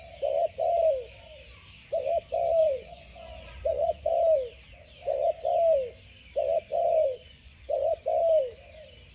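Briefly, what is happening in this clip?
Spotted dove cooing: repeated phrases of low coo notes that each drop in pitch, sung in groups of two or three.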